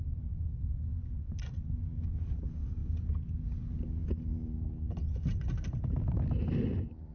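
Wind rumbling on the microphone over choppy water, with several clicks and knocks as a long fishing rod is handled on the kayak.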